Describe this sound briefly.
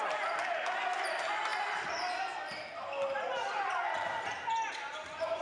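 Basketball game sounds echoing in a gym: a ball dribbled on the hardwood court, with players' and spectators' voices.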